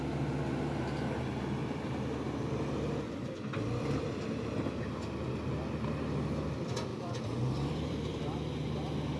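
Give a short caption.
Komatsu crawler bulldozer's diesel engine running steadily under load as it pushes earth and rock.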